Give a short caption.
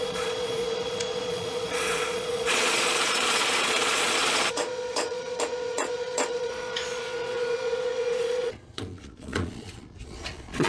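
Shop vacuum running steadily with a constant whine, its hose set to suction.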